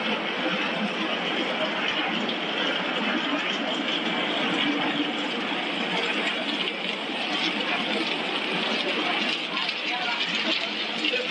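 Steady, loud running noise of snack-food extrusion machinery on a corn-curl production line.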